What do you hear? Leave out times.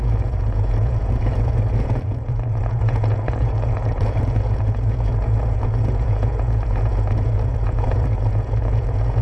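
Steady low rumble and buffeting from a bicycle riding over a brick-paved street, picked up by a handlebar-mounted GoPro: tyre and road vibration through the handlebars, with wind on the microphone. A few brief knocks stand out.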